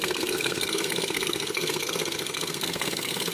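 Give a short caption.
1948 Qualcast cylinder mower's two-stroke engine running, back in use after 20 years unused.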